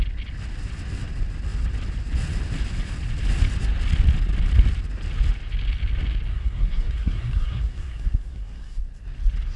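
Wind buffeting the camera microphone: a continuous low rumble with a rushing hiss that grows louder through the middle and eases off near the end.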